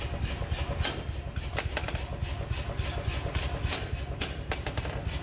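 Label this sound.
hammer on anvil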